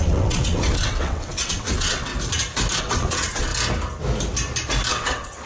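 Chain block being worked by hand to ease a heavy 185 mm² power cable into place: a rapid, irregular run of metallic clicks and rattles.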